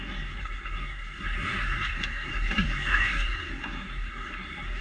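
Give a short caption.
Ariel Nomad off-road buggy's engine revving up and falling back again and again as it is driven hard over dirt tracks, with a constant low rumble and wind hiss in the open cockpit.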